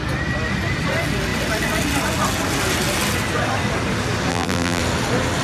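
City street ambience heard from a rooftop: a steady hum of traffic with scattered distant voices and calls.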